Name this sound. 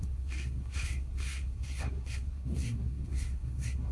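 razor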